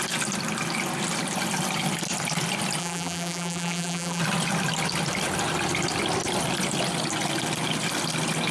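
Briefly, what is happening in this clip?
Water trickling steadily from a milk-can fountain, spilling over the rim of the metal can and running down its sides into a stone-filled basin, with a few sharper splashes.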